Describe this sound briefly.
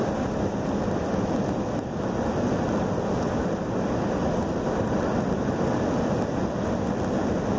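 Steady road and wind noise inside a car cruising at highway speed.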